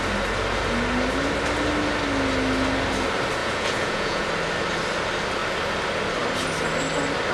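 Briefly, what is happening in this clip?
Volvo Olympian double-decker bus driving, heard from inside on the upper deck.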